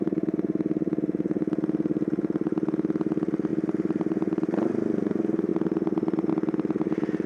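Kawasaki Vulcan 500's parallel-twin engine running steadily at low revs as the bike rolls up to a stop, its twin carburetors freshly cleaned and rebuilt. The sound changes briefly about four and a half seconds in.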